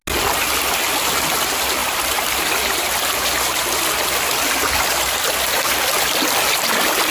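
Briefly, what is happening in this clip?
Mountain creek running over rocks, a steady rush of flowing water.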